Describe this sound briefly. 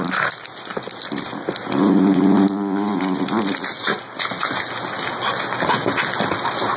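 Small dogs growling in play while tugging at a plush toy.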